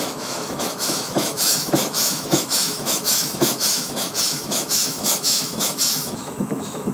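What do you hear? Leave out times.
1916 Ransomes, Sims & Jefferies single-cylinder traction engine running with the regulator open.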